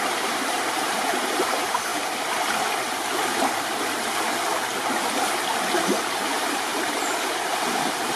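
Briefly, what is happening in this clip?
Fast-flowing river rushing and rippling over shallow riffles, a steady wash of water.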